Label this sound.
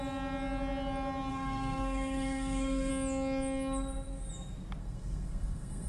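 ship horn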